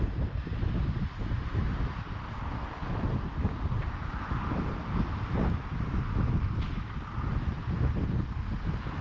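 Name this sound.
wind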